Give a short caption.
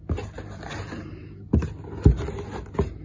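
Hands opening a cardboard box and handling the foam packing inside: irregular scraping and rustling of cardboard with scattered sharp knocks and taps.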